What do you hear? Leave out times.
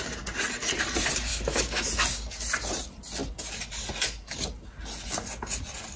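Sheet of white paper rustling and rubbing as it is folded and handled, in short irregular swishes.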